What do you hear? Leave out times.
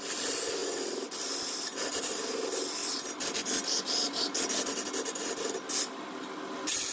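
Wood being worked on a lathe: a hand tool scrapes against the spinning workpiece in long, steady, high-pitched passes, broken by short pauses as the tool comes off the wood.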